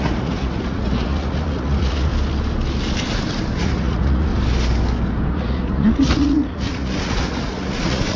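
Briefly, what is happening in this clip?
Plastic trash bags and plastic wrapping rustling and crinkling as they are pulled around and handled close to the microphone.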